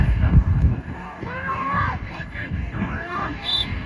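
Overlapping distant voices of spectators and young players calling out across an open field, with a low rumble in the first second.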